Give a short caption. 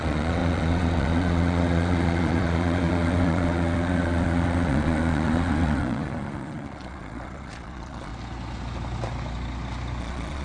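Volvo FM400 truck's six-cylinder diesel engine running at idle, its drone growing louder and softer several times, with a few short hisses of air.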